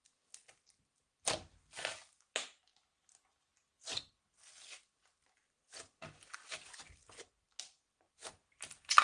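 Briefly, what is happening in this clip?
Clear glitter slime being squeezed, pressed and stretched by hand, giving sticky crackling pops.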